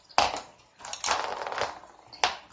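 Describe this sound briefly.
Small hard parts and tools being handled by hand during work on an RC car: irregular clinks, rattles and scrapes, with a few sharp clicks.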